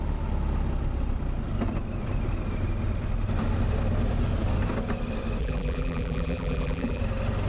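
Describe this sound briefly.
BMW R1200 GS boxer-twin motorcycle engine running while riding.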